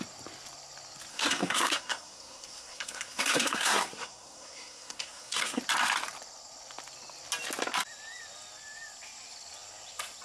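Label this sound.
hand tool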